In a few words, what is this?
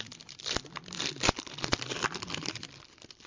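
card pack wrapper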